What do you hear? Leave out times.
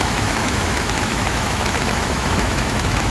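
Steady rain falling on leaves and ground, mixed with a shallow stream running over rocks.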